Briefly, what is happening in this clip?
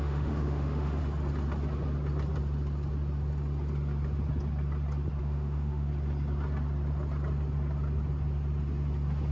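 Steady low engine drone of a slow-moving open ride vehicle, heard from on board, with the rumble of the ride over a gravel path.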